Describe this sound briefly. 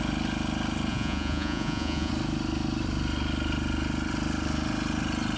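Boat engine running steadily with an even low throb.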